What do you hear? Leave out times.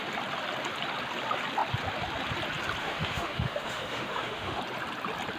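Shallow, rocky mountain stream rippling and trickling over stones: a steady, even rush of running water.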